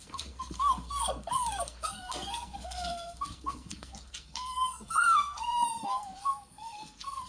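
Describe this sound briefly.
Five-week-old Tamaskan puppies whimpering and squealing.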